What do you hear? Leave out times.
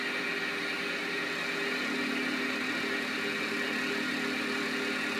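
Small TL250V bench lathe running, its four-jaw chuck spinning while it takes a squaring pass on an aluminium block: a steady motor and gear whine with several held tones.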